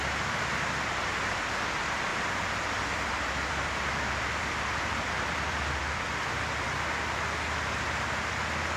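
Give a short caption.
Steady rush of a small stream's rapid, water pouring over rocks.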